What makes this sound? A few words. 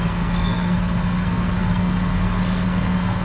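bulldozer engine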